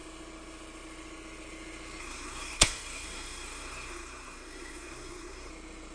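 A coconut smashed once on the ground about two and a half seconds in: a single sharp crack. Under it, the steady hum of the Audi A4's engine idling.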